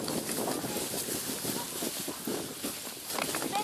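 Two dogs running over snow while towing a bike: irregular crunching and rustling of paws and tyres in the snow.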